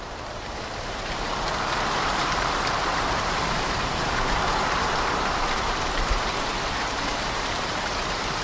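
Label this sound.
rain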